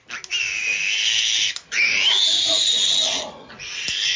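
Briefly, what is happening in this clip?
Newborn piglet squealing in distress.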